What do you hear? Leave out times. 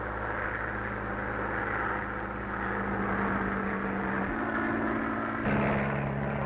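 Biplane engine droning steadily in flight, its pitch shifting a few times.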